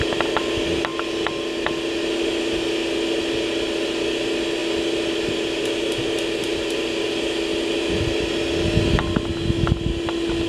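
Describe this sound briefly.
Countertop blender motor running steadily as it blends thick chocolate cake batter until smooth.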